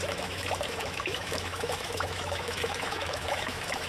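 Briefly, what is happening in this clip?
Water trickling and splashing steadily from a small backyard pond fountain.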